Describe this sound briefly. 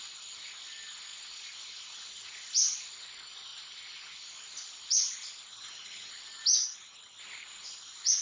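Steady high-pitched drone of insects in the trees.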